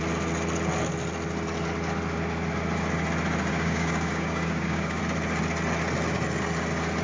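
An engine-driven machine running steadily at one speed: a constant low hum with an even hiss over it.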